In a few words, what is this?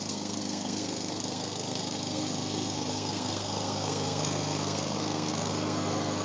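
lawn mower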